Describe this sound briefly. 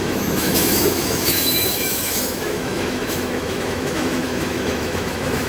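A freight train of open-top steel gondola cars rolling steadily past, with steel wheels clattering over the rail joints.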